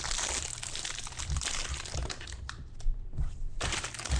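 Clear cellophane wrapper on a pack of football trading cards crinkling and crackling as it is torn and pulled off. The crackle breaks off for under a second about three seconds in, then resumes.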